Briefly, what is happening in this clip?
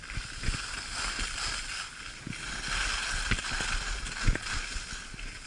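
Skis scraping and carving over packed piste snow.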